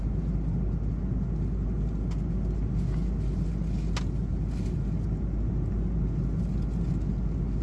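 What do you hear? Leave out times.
Airbus A330-200 cabin noise: the steady, loud, low rumble of the engines and airflow heard from a passenger seat, with a couple of faint clicks.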